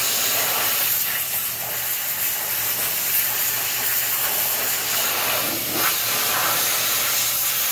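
Hot-water pressure washer jet hissing steadily as it sprays onto a John Deere 720 pony motor (the tractor's small gasoline starting engine), with a low steady hum underneath.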